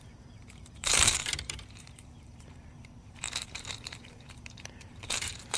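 Three short bursts of rustling and rattling handling noise, the loudest about a second in: a spotted bass and the treble hooks of a topwater popper being worked free by hand.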